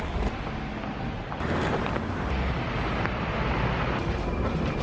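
Wind buffeting the handheld camera's microphone in a steady, heavy rumble, with street traffic running underneath.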